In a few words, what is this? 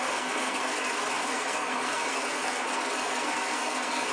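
film projector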